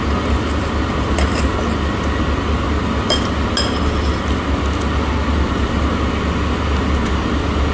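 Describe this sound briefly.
Scattered light clinks of tableware and cutlery against dishes, about eight over the stretch, over a steady low hum of room noise.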